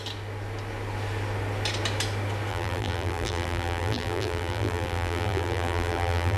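A few light metallic clicks and taps, spread over the first half, as a metal dining-chair frame is handled and fitted together by hand, over a steady low hum.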